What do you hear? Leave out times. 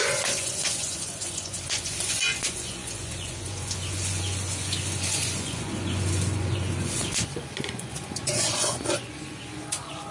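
Whole spices (cardamom, cloves, cinnamon, cumin, dried red chillies and bay leaves) sizzling and crackling in hot oil for a tempering, with sharp pops here and there.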